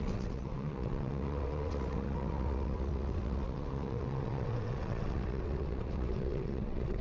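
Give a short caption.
Sodi RT8 rental kart's single-cylinder four-stroke petrol engine running at racing speed, its note rising and falling through the corners. Heard from a camera bolted to the kart itself, with a heavy low rumble from the chassis vibration.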